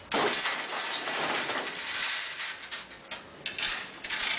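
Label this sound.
weaving machine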